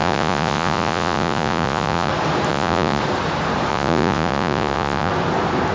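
Steady outdoor ambience of distant road traffic and rain: an even rushing hiss with a faint low hum under it.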